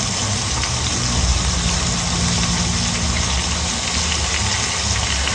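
Pork hocks frying in a pan under a glass lid: a steady sizzling hiss with a low rumble underneath.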